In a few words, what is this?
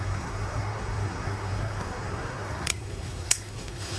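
lighter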